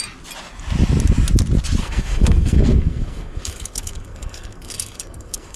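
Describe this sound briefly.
Metal climbing gear (carabiners and protection on a harness) jangling and clinking in irregular runs of small clicks as the climber moves.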